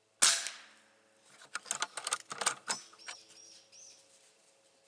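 A single sharp gunshot about half a second in, fired at a squirrel, dying away over about a second. Then a quick run of crackles and rustles in dry leaves, and a few faint high chirps.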